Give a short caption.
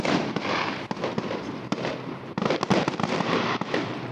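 Aerial fireworks going off in a dense, continuous barrage of bangs and crackles, with no pause.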